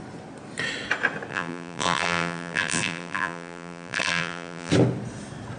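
Handling noise on a desk: an uneven series of sharp clicks and knocks, loudest about two seconds in, as a key and small metal lock-picking tools are picked up and set down.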